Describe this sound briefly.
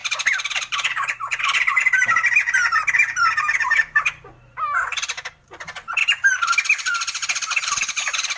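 Sumatran laughingthrushes calling in a dense run of quick, short notes.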